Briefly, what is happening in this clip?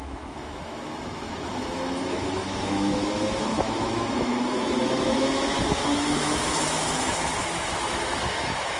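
ScotRail Class 320 electric multiple unit pulling away from the platform, its traction motors whining over the rumble of wheels on rail.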